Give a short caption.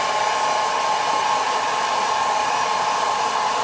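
Handheld hair dryer running steadily, a rush of air with a steady whine, blowing hot air onto a cellophane shrink-wrap basket bag to shrink it.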